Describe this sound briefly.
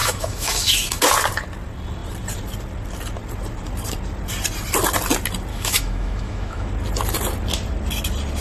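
Hands opening a cardboard popcorn tube: a string of sharp clicks, snaps and tearing as the lid and rim seal are pulled open.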